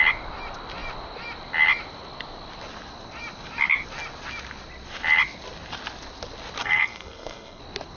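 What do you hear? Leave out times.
A frog croaking.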